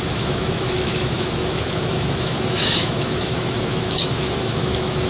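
Steady low background hum with a couple of light plastic clicks as the layers of a 1x3x3 Super Floppy Cube are turned, one about three seconds in and a sharper one a little after four seconds.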